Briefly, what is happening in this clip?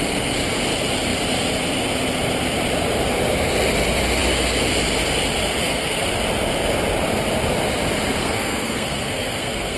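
Police vehicles driving past one after another, their engine and tyre noise swelling and fading as each goes by.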